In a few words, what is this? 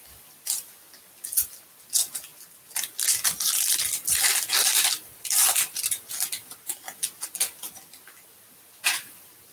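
card pack wrapper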